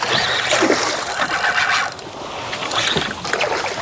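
A hooked sheepshead thrashing at the water's surface, splashing, loudest in the first two seconds and then quieter.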